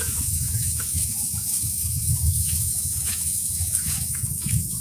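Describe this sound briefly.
Uneven low rumble of wind on the microphone and sea surf, with a steady high hiss and scattered faint crackles from the charcoal grill.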